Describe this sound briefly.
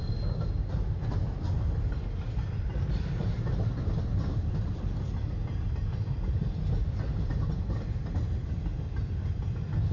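CSX freight train of double-stack container well cars rolling past: a steady heavy rumble of wheels on the rails.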